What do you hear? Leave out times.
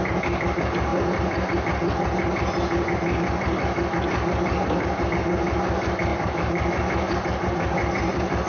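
An engine idling steadily, with an even, rapid beat that does not change.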